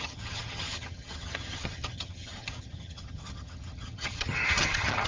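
Paper rustling as sheets of a speech are handled close to desk microphones, with a cluster of sharper crackles about three and a half to four and a half seconds in, over a low steady hum.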